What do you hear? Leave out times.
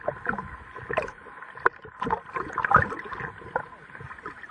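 Muffled underwater sound from a submerged action camera in a lake margin: water moving, with many irregular small clicks and knocks.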